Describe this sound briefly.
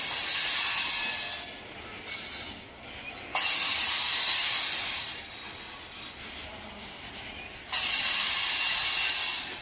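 Freight car wheels on a passing Norfolk Southern train squealing against the rails in a run of loud, shrill bursts.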